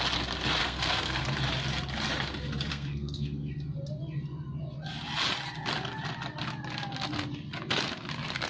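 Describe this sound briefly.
Plastic packaging crinkling and rustling in bouts as dried rice noodles for pancit palabok are pulled out and dropped into a wok of water, over a steady low hum.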